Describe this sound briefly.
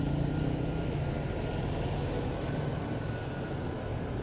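Steady engine rumble of slow, jammed street traffic, heard from a motorcycle edging past close alongside a large box truck, with a thin steady whine above it.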